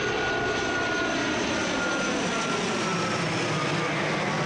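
Twin-engine turboprop airliner passing low overhead on its landing approach, its engines giving a steady rushing drone with a high whine that slowly drops in pitch as it goes by.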